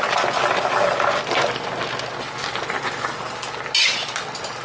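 Metal spatula scraping and stirring diced pork and carrots in a wok, over a faint hiss of the food cooking. A single louder scrape or clank comes about four seconds in.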